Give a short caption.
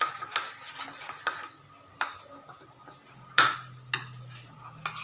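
Metal spoon stirring and scraping thick red paste around a plastic bowl.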